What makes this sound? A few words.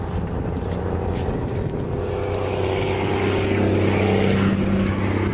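engine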